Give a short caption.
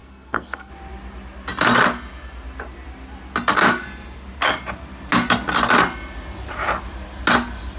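Stainless steel round cake mold rings clinking against each other as they are nested into one stack.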